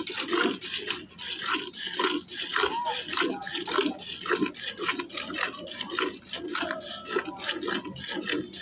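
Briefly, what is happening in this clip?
Cow being milked by hand.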